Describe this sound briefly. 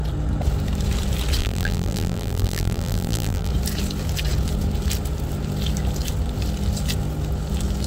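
Gloved hands pulling apart cooked chicken and mixing it into rice in a pot: faint, irregular crackles and rustles of plastic gloves and food, over a low steady hum.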